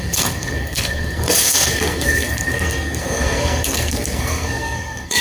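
Mashed squash (kalabasa) being dropped into a pot of hot cooking water, with wet plops and splashes; the loudest splash comes about a second in.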